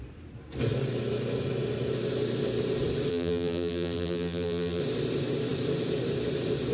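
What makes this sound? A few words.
bench grinder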